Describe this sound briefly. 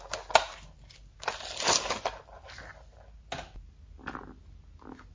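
Hands squishing, stretching and pulling apart thick slime, some of it mixed with sprinkles and small beads, making crackly, sticky tearing and popping sounds in irregular bursts, some louder and sharper than others.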